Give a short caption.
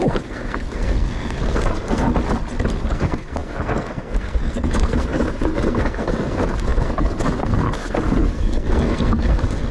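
Mountain bike riding fast down a rough dirt trail: tyres rumbling over dirt and roots, with constant rattling and knocking from the bike over bumps and wind buffeting the camera microphone.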